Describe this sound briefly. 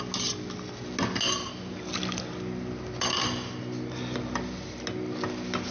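Wooden spoon stirring a thick béchamel sauce in a stainless steel pot, scraping and knocking irregularly against the sides and bottom as the sauce is worked smooth, over a faint steady hum.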